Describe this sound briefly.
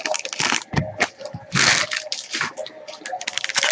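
Football trading cards and their pack wrappers rustling and crinkling in hands, in short irregular bursts.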